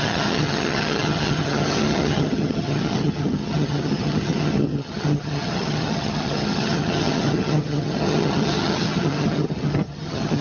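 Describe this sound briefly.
Airliner's engines on approach to land: a steady rumble of engine noise.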